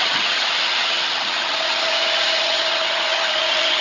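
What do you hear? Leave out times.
Steady rushing hiss.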